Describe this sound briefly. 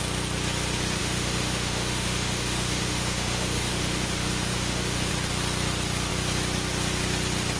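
DeWalt 3600 PSI gas pressure washer running steadily, its small engine's hum under the hiss of the high-pressure spray.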